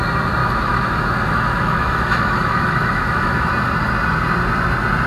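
Roco HO scale model train, a class E10 electric locomotive hauling passenger coaches, running steadily along the layout track with an even running noise.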